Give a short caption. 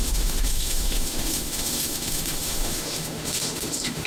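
Scallion bread sticks deep-frying in a wok of hot oil, a steady sizzle and crackle.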